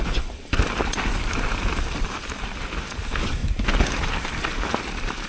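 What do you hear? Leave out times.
Mountain bike rolling down a forest trail: tyres crackling over leaf litter, dirt and stones, with knocks and rattle from the bike over bumps.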